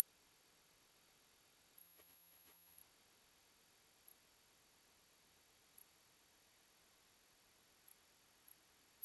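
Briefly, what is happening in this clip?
A single pure sine tone at 11,708 Hz, a very high steady whistle held at an even level with no change.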